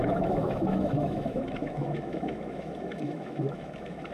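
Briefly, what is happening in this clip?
Underwater sound heard with the divers.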